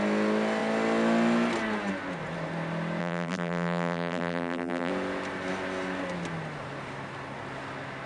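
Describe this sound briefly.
Toyota 4A-GE twin-cam four-cylinder engine of a 1989 MR2 pulling hard under full throttle through a new stock-replacement exhaust, heard from inside the cabin.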